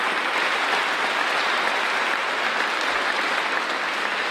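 Congregation applauding, many hands clapping steadily.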